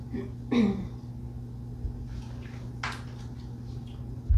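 Steam iron being worked over a fabric strip on a quilted ironing mat: faint short scrapes and rustles over a steady low hum, then two heavy thumps close together near the end.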